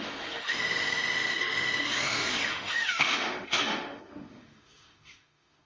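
Cordless drill driving a wafer screw through a metal gable mounting hook into a wooden gable: the motor runs at a steady whine, its pitch rises and falls near the middle as the screw seats, and it stops with a sharp click about three and a half seconds in.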